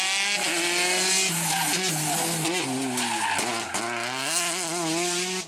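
Peugeot 208 T16 R5 rally car's turbocharged four-cylinder engine revving hard, its pitch climbing and dropping several times through gear changes, with a few sharp cracks about two thirds of the way through. Tyres skid on tarmac as the car slides through a hairpin.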